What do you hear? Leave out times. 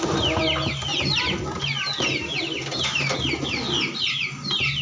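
Pigeons cooing, with constant high, rapid chirping from many other birds.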